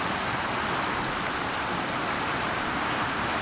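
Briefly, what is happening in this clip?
Steady rushing of river water as elephants wade across the shallow Talek river.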